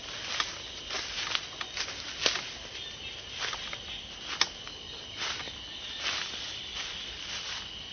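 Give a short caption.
Night insects trilling steadily in a high continuous tone.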